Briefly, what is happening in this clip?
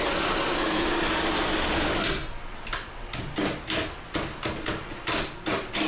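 Cordless drill boring 7/16-inch holes into a car's sheet-metal trunk lid.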